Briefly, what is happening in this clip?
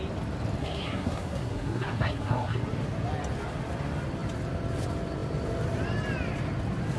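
Motor scooter engines idling close by with a steady low rumble, while people talk nearby.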